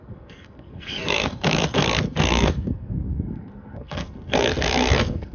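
Cordless drill/driver run in several short trigger bursts, fastening a QBase solar-panel roof mount down to the roof. The bursts start about a second in, with another run near the end.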